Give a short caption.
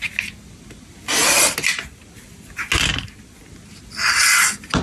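Rotary cutter rolled along an acrylic quilting ruler, slicing fabric on a cutting mat: two short scraping strokes, with sharp taps and clicks as the ruler and cutter are set down and picked up.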